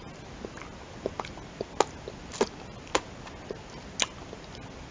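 Close-miked wet mouth sounds from sucking and licking an umbrella chocolate on a plastic handle: a string of sharp, irregular lip smacks and wet clicks, the loudest about two to three seconds in.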